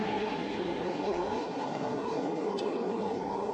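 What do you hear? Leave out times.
Heavy diesel machinery of a concrete pour, a concrete pump truck and a ready-mix mixer truck, running steadily with a constant hum.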